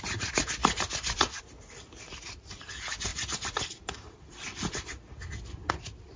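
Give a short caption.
Hands rubbing together, faint, in quick repeated strokes.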